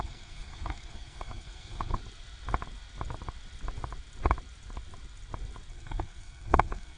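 Footsteps on a concrete walkway at an easy walking pace, a step about every half second or so, over a steady low wind rumble on the microphone.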